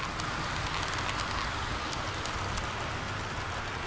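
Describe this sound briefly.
HO scale model freight train rolling along the layout track: a steady whir and rumble of small metal wheels on the rails.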